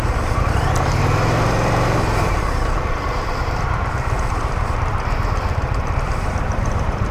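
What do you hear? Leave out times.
Indian Pursuit's PowerPlus V-twin running under way, its engine note rising and falling several times as the throttle is opened and closed during slow manoeuvring.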